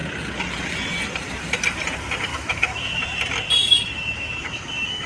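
The hydraulic power unit of an HDPE butt-fusion welding machine runs steadily. A high, steady whine comes in about two and a half seconds in, as the control lever is worked.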